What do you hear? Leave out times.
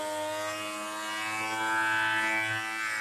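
Ridgid benchtop thickness planer's motor and cutter head running under load as an old thick board feeds through, with a whine that wavers in pitch as the blades bite.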